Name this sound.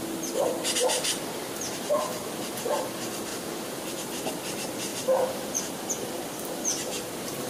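animal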